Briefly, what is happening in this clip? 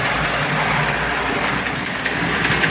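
Märklin HO model train, a Re 4/4 I electric locomotive hauling TEE coaches, rolling along the track with a steady running rumble.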